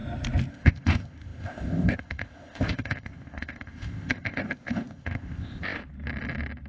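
Jeep engine running at crawling speed on a rough off-road trail, a steady low rumble with frequent irregular knocks and rattles.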